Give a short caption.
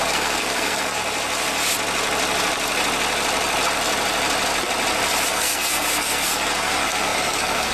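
Wood-Mizer portable band sawmill running and sawing through a log, a steady mechanical drone with a hiss.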